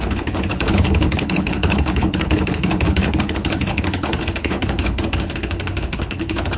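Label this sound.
door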